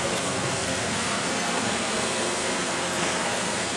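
Steady hiss of background noise with no speech, even and unchanging throughout.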